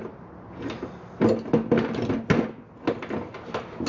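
Hand tools being handled and knocked together: a series of sharp knocks and metal clinks, several ringing briefly, bunched in two spells.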